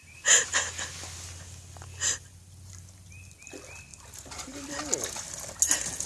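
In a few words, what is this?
dog splashing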